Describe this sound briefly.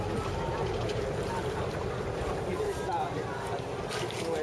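Indistinct voices of several people talking over the steady low running of a boat engine.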